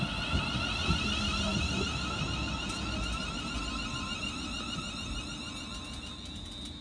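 Siemens Desiro Class 380 electric multiple unit pulling into the platform: its traction inverters give a steady high whine in several pitches over the low rumble of wheels on the rails. The whine and rumble ease off a little near the end as the train slows.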